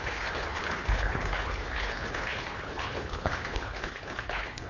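Audience applause, starting abruptly out of silence and continuing densely, easing a little near the end.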